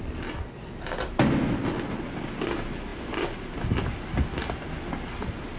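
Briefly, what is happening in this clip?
Close-up crunching and chewing of hard cornstarch chunks: an irregular run of crisp crackles, broken by several sharper, louder bites.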